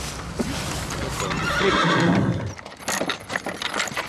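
A horse neighs about two seconds in, then its hooves clop in a quick, even run of beats.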